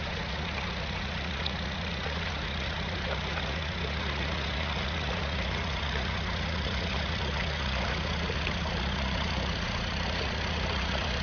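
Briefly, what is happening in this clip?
Narrowboat's inboard diesel engine running slowly with a steady low hum.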